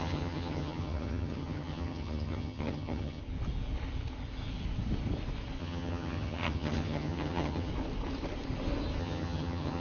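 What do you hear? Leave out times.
Cross-country mountain bike descending a rough downhill trail at speed: wind buffeting the microphone over the tyres rolling on dirt, with scattered clicks and rattles from the bike over rough ground.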